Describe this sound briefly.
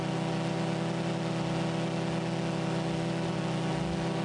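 Multirotor drone's motors and propellers humming steadily in flight, as picked up by the camera on board, a held drone of several even tones without change in pitch.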